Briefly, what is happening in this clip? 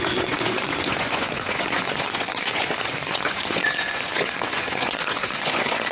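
Heavy rain falling: a dense, steady patter of drops.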